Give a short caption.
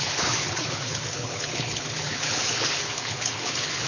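Heavy rain pouring down and water running over a flooded sidewalk, with a squeegee pushing the water along in repeated strokes.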